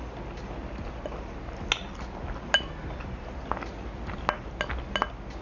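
A wooden spoon clinking and scraping against a ceramic bowl while eating, in a handful of scattered light knocks.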